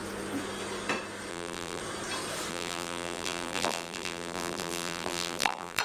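A ceramic dinner plate knocking and clinking a few times as it is handled, the sharpest two knocks near the end, over a steady rushing noise with a low hum underneath.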